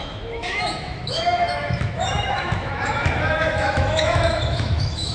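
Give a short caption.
Basketball being dribbled and bounced on a hardwood gym floor, with indistinct voices of players and spectators calling out across a large gym throughout.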